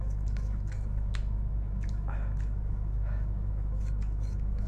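Chewing of Samyang spicy instant noodles: wet, squishy mouth sounds with scattered short smacks and clicks, over a steady low hum.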